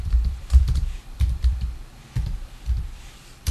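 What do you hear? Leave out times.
Typing on a computer keyboard.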